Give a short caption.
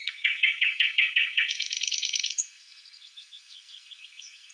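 Several songbirds singing: rapid trills, chirps and a few short whistled notes, in bouts with brief pauses between them. The birdsong comes from a recorded nature-sounds background track.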